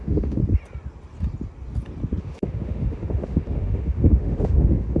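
Wind buffeting the camera microphone: an irregular low rumble that rises and falls in gusts.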